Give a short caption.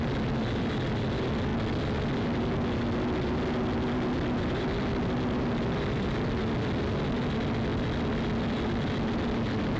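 Small camera drone's propellers and motors running in flight, heard loud and close through the drone's own onboard camera: a steady buzzing whine whose pitch wavers up and down.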